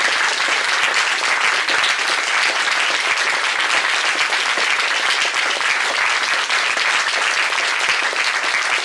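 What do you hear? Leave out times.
An audience of students applauding at the close of a lecture.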